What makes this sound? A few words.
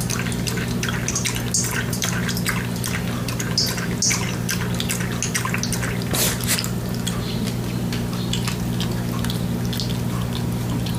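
dog eating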